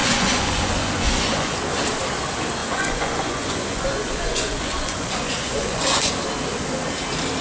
HaTsalvanim St, Acre, Israel - Street, Acre